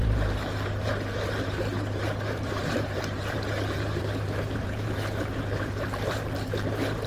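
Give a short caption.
Narrowboat engine running steadily with a loud low hum.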